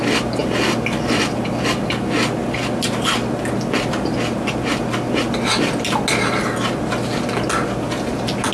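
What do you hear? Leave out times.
Metal spoon clinking and scraping against a bowl of cereal and milk, with chewing of crunchy frosted corn flakes between spoonfuls: many short, irregular clicks over a steady low hum.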